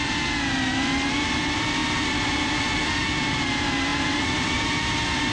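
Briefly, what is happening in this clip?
FPV quadcopter's electric motors and propellers whining loudly, heard from the GoPro mounted on the drone.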